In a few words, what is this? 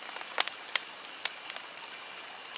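fire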